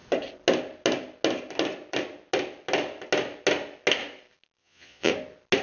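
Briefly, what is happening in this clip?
Body hammer tapping a sheet-metal dashboard panel down over a bench edge to fold a lip.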